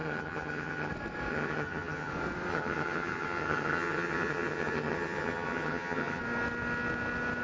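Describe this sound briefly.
Kawasaki Z1000 inline-four with an aftermarket 4-into-1 exhaust and its db-killer baffle fitted, heard from the saddle while riding.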